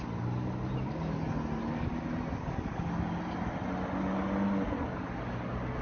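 Lamborghini Aventador's 6.5-litre V12 pulling away and accelerating, its note climbing through the revs from about three seconds in and dropping back near the end.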